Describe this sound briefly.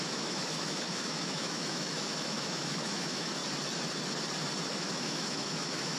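Steady, even background hiss with no distinct events, brightest high up.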